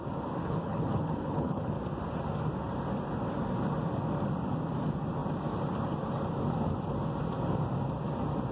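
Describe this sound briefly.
Steady low rumble of a car driving, with engine and tyre noise on rough, patched asphalt heard from inside the cabin.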